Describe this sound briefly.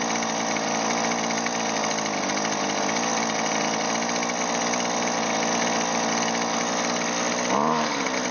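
Husqvarna 128LD string trimmer's small two-stroke engine running while its carburetor mixture screws are adjusted.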